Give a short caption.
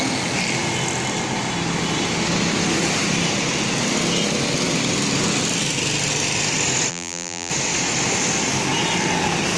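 Street traffic: motorcycle and car engines running and passing over a steady wash of road noise.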